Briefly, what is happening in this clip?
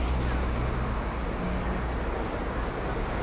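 Road traffic at an intersection: a steady rumble of vehicle engines.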